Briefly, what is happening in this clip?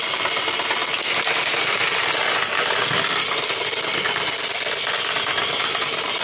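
Six-legged iPhone-controlled robot beetle toy walking: its small motor and gear-driven legs clatter in a rapid, steady stream of clicks.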